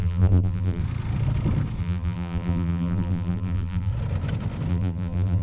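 Small outboard motor on an aluminium dinghy running steadily at low speed.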